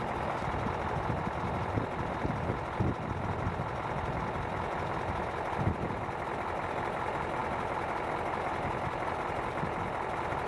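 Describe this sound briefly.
Heavy truck-mounted crane's diesel engine running steadily, with a few short knocks over it.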